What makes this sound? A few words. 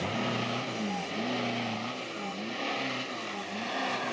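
truck engine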